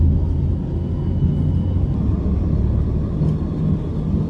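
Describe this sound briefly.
Jet airliner's engines at takeoff power heard from inside the cabin.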